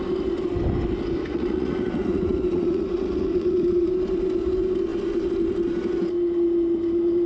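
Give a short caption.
Electric drift cart's motor whining steadily as it drives over a tiled floor, its pitch rising and falling with speed.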